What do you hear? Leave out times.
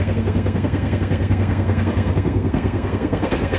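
Track sound of an LHB passenger coach running through a station at speed: a steady wheel-on-rail rumble with rapid, even clickety-clack over rail joints and points.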